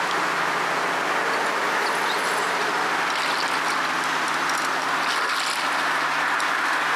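A hooked pike thrashing at the water surface, faint against a steady background hiss and a low hum, with one louder splashing rush about five and a half seconds in.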